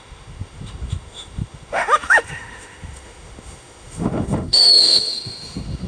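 Boykin spaniel giving a short, pitched whining yelp about two seconds in as it is sent out on a retrieve. About two seconds later comes a louder burst carrying a high, steady tone that fades over a second and a half.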